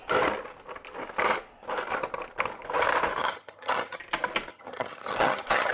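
Clear rigid plastic packaging crackling and clicking as it is handled and pulled apart, with two sharp snaps about five seconds in.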